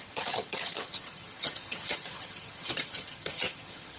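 A tarot deck being shuffled by hand, in several short bursts of cards flicking and rustling against one another, to draw a clarifier card.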